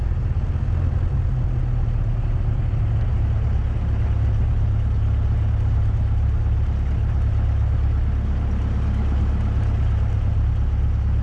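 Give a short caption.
Cessna 172SP's four-cylinder fuel-injected Lycoming IO-360 engine just started, running steadily at idle, heard from inside the cockpit.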